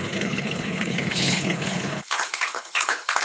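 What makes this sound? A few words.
clapping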